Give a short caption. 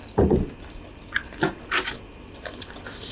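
Eating sounds: chewing mouthfuls of stir-fried instant noodles, with scattered irregular clicks and small scrapes.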